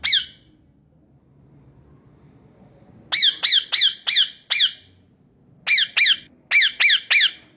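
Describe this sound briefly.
Indian ringneck parakeet (rose-ringed parakeet) giving loud, harsh squawking calls in rapid runs of three to six, with short pauses between the runs.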